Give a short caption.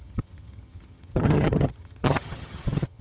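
Hum and pops from an old film soundtrack running over blank leader.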